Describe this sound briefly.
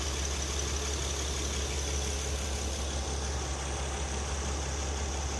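Honda Odyssey engine idling steadily with the air conditioning on, while the A/C system is charged with R-134a refrigerant.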